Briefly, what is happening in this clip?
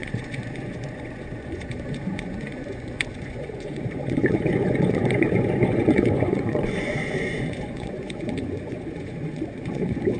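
Scuba regulator breathing heard underwater.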